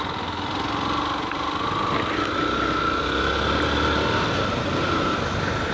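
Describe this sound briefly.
Motorcycle engine running as the bike is ridden, its note wavering slightly up and down.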